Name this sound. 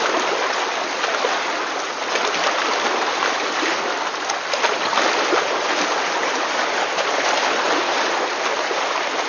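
water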